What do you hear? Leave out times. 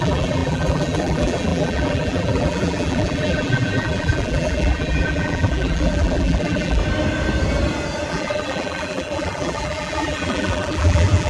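Freight train cars (tank cars and gondolas) rolling past over the grade crossing: a steady loud rumble of steel wheels on the rails.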